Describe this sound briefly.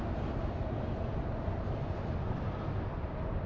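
Steady low rumble of a distant engine with a faint constant hum running through it.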